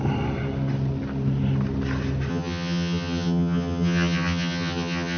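A steady low hum from a running motor, even and unchanging throughout.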